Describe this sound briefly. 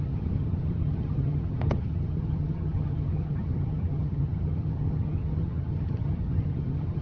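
Cabin noise aboard an Airbus A380 on the ground.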